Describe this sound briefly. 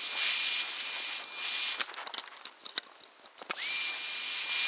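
Heat gun blowing hot air onto the tip of an osage orange bow limb to soften the wood for bending it into a recurve over a form: a steady hiss with a thin, high whine.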